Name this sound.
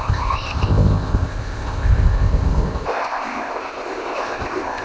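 RC car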